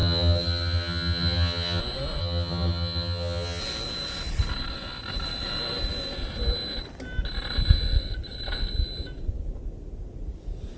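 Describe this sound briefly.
Steady high-pitched whine from a 2200kv brushless motor and its speed controller as an RC rock crawler creeps up a boulder at low throttle. Low knocks come from the truck working over the rock.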